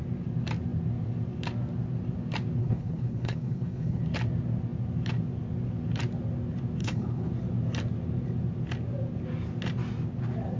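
A laser-cut wooden pendulum clock with a Galileo-style escapement, driven by a rubber band, ticking steadily: a crisp wooden click a little faster than once a second, over a steady low hum.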